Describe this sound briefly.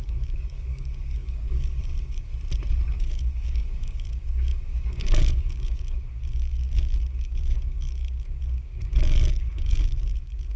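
A 4x4 off-roader crawling along a rough trail, with a steady deep rumble from engine and drivetrain. Several knocks and jolts come through as it goes over bumps.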